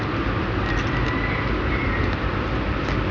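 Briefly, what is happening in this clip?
Steady low rumble and hiss of background noise, with scattered small clicks and crinkles of a sheet of paper being folded and pressed by hand.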